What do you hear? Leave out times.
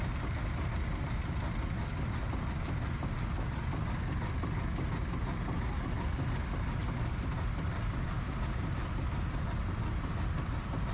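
Vintage tractor engines running steadily.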